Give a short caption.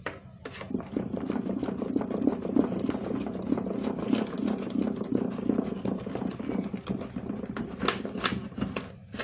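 Wooden stick stirring a thickening liquid-soap mixture (caustic soda and Nitrosol solution) fast in a plastic bowl: a continuous rapid churning.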